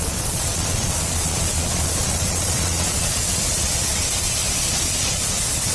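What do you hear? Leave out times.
A compressed-air paint spray gun (DeVilbiss, 1.4 tip) spraying paint, giving a steady hiss over a low hum.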